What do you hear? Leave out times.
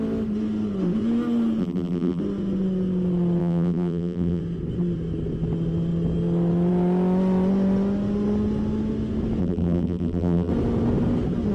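Datsun 510 race car's four-cylinder engine running hard in fifth gear, heard from inside the cockpit, its pitch sagging and climbing again several times as the throttle is eased and reapplied through the corners.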